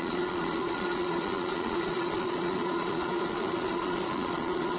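SuperFlow flow bench running steadily at test pressure, drawing about 350 cfm of air through an intake manifold at about 28 inches of water. A steady rush of air with a constant tone.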